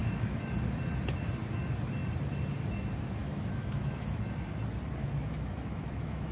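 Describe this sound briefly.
Low rumble of a freight train moving away from the grade crossing, slowly fading.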